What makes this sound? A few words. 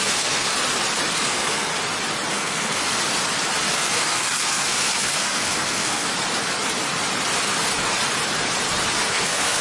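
rain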